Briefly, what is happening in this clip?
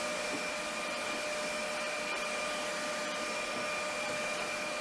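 Dyson DC65 vacuum cleaner running steadily with a high motor whine over a rushing hiss.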